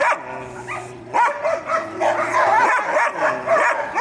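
Canine barking and yelping: a few short, sharp barks, and a run of wavering yelps and whines through the middle.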